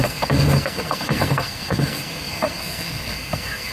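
About a dozen light, irregular clicks and taps of fingers handling plastic centre-console trim and small screws during dashboard reassembly, over a faint steady high whine.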